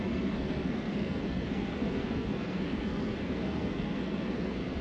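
Steady tyre and road noise heard inside the cabin of a Tesla electric car on the move.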